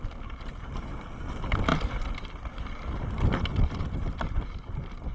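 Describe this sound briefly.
Mountain bike rolling fast down a rough trail: steady wind rumble on the bike-mounted camera's microphone, with the frame and parts knocking and rattling over rocks and bumps.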